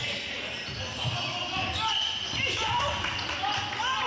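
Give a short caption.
A basketball being dribbled and bounced on a hardwood gym floor, with sneakers squeaking and players' voices calling out, all echoing in a large hall.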